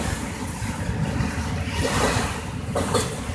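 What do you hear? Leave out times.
Autorack freight cars of a slow-moving train rolling past: a steady rumble with frequent irregular clanks and clicks from the wheels on the rails.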